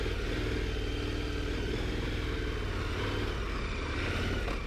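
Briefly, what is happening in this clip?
KTM 1290 Super Adventure R's V-twin engine running at changing revs, with scattered rattles and knocks from the bike over rough ground.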